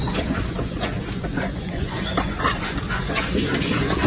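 A dog whimpering softly, with scattered light clicks.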